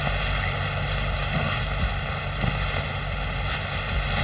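Steady hiss and hum of a 1930s film soundtrack, with a few faint soft knocks.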